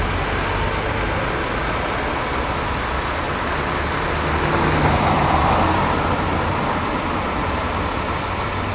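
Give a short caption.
Diesel bus engines running in a street.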